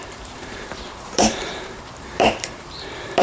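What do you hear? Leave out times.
Cold Steel Trail Hawk tomahawk chopping into a hard seasoned elm log.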